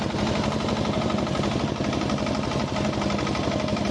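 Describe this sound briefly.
A power tiller's single-cylinder diesel engine runs hard while its rotary tiller churns through dry soil, with an even, thumping firing beat.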